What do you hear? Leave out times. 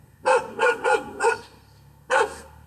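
A dog barking over and over in quick runs of two to five barks.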